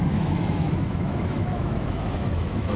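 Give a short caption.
A 2011 NABI 40-SFW transit bus's Cummins ISL9 inline-six diesel runs with a low rumble that slowly dies away as the bus slows.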